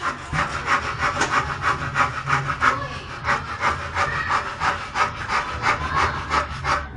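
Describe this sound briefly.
Rapid, repeated scraping and knocking as termite-eaten wooden ceiling framing is pried and scraped off by hand.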